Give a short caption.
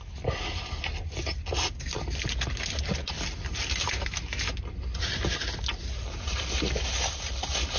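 A man biting into and chewing a soft roast-beef sandwich topped with cheese curds and gravy, close to the microphone: irregular short mouth clicks and chewing sounds throughout. A low steady hum runs underneath.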